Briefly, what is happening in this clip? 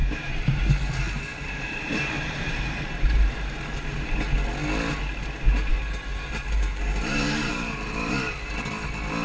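Yamaha YZ250 two-stroke dirt bike engine heard from the rider's helmet, revving up and down as it is ridden over a dirt track.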